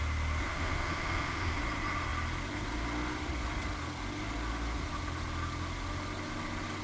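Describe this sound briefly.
Turbocharged 1.8-litre 20-valve four-cylinder engine of an Audi Quattro drag car, heard from inside the cabin, idling with uneven, wandering revs.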